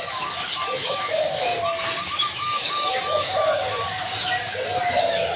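Caged diamond doves cooing repeatedly in runs of short soft notes, with the high chirping of other small cage birds behind them.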